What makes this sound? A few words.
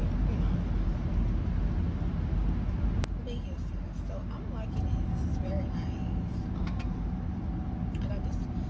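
car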